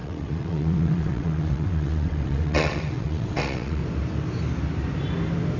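A steady low machine hum, with two sharp knocks a little under a second apart about three seconds in.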